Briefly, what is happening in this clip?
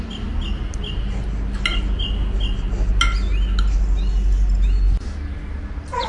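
Metal fork and spoon clinking and scraping against a ceramic plate while eating, with a couple of sharp clinks, over a steady low hum and short high chirping calls.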